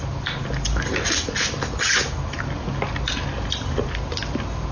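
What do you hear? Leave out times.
Close-miked eating of braised snails in sauce: sucking the meat from the shells and chewing, with many short wet clicks and smacks of the mouth scattered throughout, over a low steady hum.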